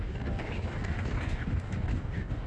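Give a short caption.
Trek Fuel EX 7 mountain bike riding fast downhill on dirt singletrack: tyre noise and many small rattles and clicks from the bike over bumps, under heavy wind buffeting on the microphone.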